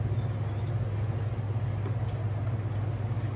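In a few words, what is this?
machine hum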